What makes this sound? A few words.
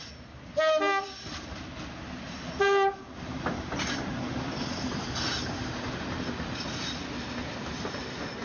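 diesel locomotive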